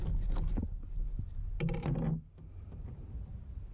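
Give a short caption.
A fillet knife scraping and cutting into a pompano on a plastic fish-cleaning table.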